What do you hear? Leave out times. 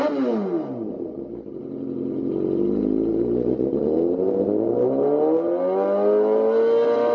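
Kawasaki Z800 inline-four through a Lextek CP8C carbon slip-on exhaust, revved on a stationary bike: two quick blips.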